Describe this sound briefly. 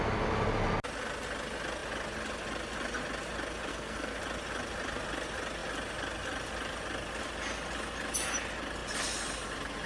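A heavy truck's diesel engine idling steadily.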